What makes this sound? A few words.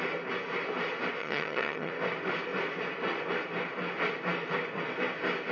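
steam train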